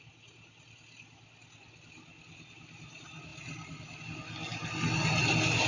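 Indonesian KAI diesel-electric locomotive hauling a passenger train as it approaches, its engine and wheel-on-rail noise growing steadily louder as it nears. The sound drops sharply just as the locomotive reaches the crossing, near the end.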